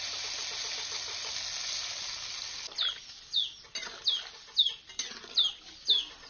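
Water poured into a hot iron kadai of spiced brinjal, sizzling for about three seconds. Then a metal spatula scrapes and knocks the pan while a chicken calls over and over, high falling notes about two a second.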